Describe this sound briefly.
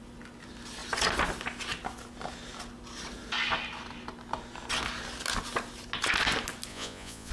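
Pages of a photo book being turned, paper swishing and rustling in a few short bursts.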